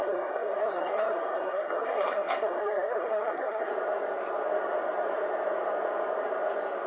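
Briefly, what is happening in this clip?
Simulated tank engine running at idle, played through the speaker of a Heng Long M41 model tank's TK 6.0 sound board.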